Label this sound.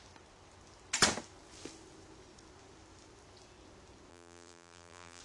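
airsoft gun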